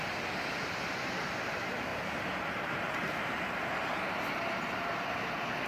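Steady city background noise, mostly the continuous rumble of distant traffic, with no distinct events; a faint steady hum comes in during the second half.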